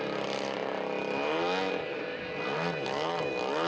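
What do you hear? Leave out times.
Engine and propeller of a radio-controlled Yak 54 aerobatic model plane flying overhead. Its pitch rises and falls over and over as the throttle changes through the manoeuvres.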